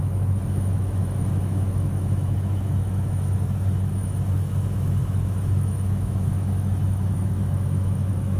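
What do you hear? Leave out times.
Cessna Caravan's single turboprop engine and propeller in flight, heard from inside the cockpit: a steady low drone with a thin high whine held constant above it.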